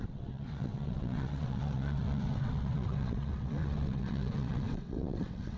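Many motocross bikes running together in the distance at the start gate, their engines faintly revving up and down, under a heavy low rumble of wind on the microphone.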